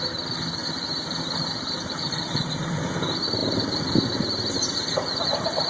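Rock-crawling 4x4's engine running faint and steady at low revs as the truck creeps down a steep boulder trail, with a brief knock about halfway through.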